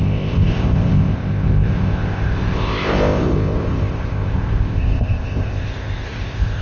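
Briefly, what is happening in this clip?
Street traffic and engine noise.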